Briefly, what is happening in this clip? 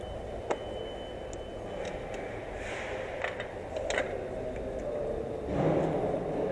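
Steady rumble of an underground car park.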